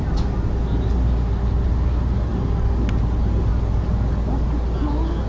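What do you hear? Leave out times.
Steady low outdoor rumble with faint, distant voices now and then.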